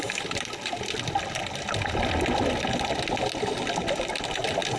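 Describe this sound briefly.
Scuba diver breathing through a regulator underwater.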